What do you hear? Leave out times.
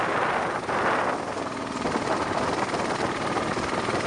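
Kawasaki KLR motorcycle's single-cylinder engine running steadily while riding along, with road and wind noise mixed in.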